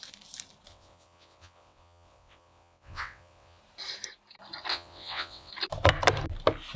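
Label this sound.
pouring liquid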